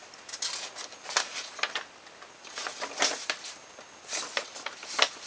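Paper instruction booklet rustling as its pages are handled, turned and unfolded, in a series of short, faint rustles and crinkles.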